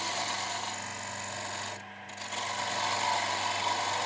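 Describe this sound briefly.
A lathe runs with a steady hum while a turning tool cuts into a spinning wooden sphere with a continuous scraping rasp.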